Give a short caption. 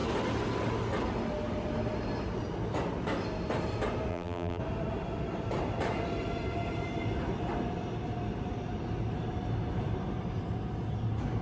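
New York City subway train pulling out of an underground station, its wheels clicking over rail joints through a heavy steady rumble, with a slowly rising whine as it gathers speed.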